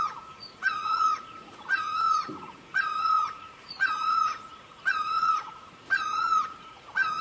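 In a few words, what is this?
bamboo flute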